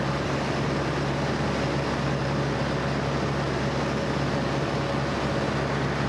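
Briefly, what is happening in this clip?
A de Havilland Chipmunk's four-cylinder Gipsy Major engine running steadily in flight, heard from inside the cockpit, with a constant rush of air.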